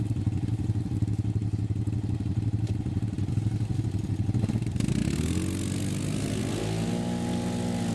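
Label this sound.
ATV engine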